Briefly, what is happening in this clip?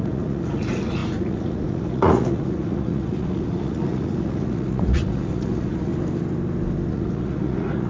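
Wooden spatula stirring coconut paste and water into curry masala in a non-stick pan: soft scraping and sloshing.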